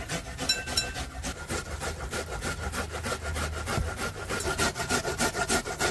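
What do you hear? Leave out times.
A vegetable rubbed up and down a stainless-steel box grater into a ceramic bowl.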